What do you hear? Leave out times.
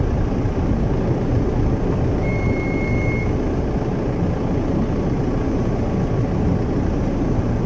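Toyota forklift engine idling steadily.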